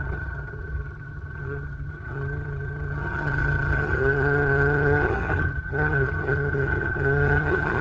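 Big-bore 920cc two-stroke engine of a Sea-Doo XP personal watercraft running hard at high revs, with a steady high whine over it. Past the middle the revs waver, dipping and climbing back a few times as the craft carves across the water.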